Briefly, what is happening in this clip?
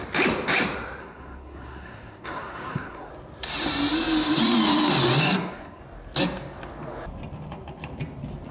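Cordless drill driving neoprene-washer screws through the back of a metal parapet coping cap, in two runs.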